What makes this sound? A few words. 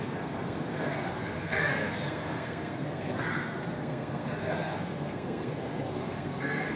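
bird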